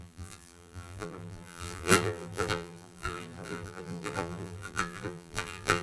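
Plastic fan grill and metal reflector knocking and clicking against the sheet-metal fan housing as they are aligned and pressed into place, with two sharper knocks about one and a half seconds in and near the end.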